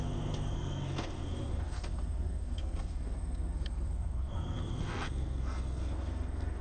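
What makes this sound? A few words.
pickup truck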